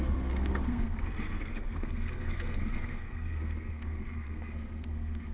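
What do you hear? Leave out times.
Volvo 740 GL's engine revving up and down repeatedly as the car slides through turns on snow, heard from outside the car with wind buffeting the microphone.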